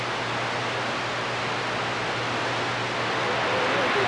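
CB radio receiver on an open channel putting out loud, steady static hiss with a low hum under it. Near the end a faint voice starts coming through the noise.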